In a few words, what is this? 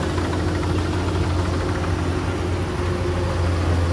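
combine harvester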